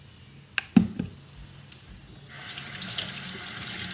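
A couple of knocks about a second in as a bowl is set down on the counter. From about two and a half seconds in, a kitchen tap runs steadily into the sink.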